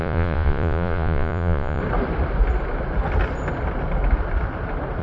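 City street traffic: a steady rumble of passing vehicles, trucks and buses among them, with one short click about halfway through.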